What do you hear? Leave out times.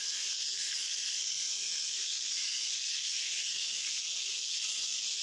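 Batter-coated chicken breast fillets frying in hot oil in a wok, a steady sizzle throughout.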